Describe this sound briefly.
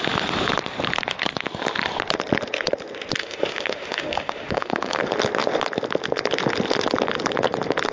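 Rain shower: a dense, irregular stream of raindrop ticks hitting a hard surface close to the microphone.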